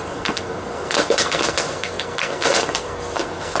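Eyeshadow brush being worked over the eyelid: a string of about a dozen irregular light scratchy ticks.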